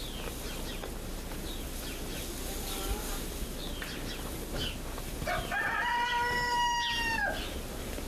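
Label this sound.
rooster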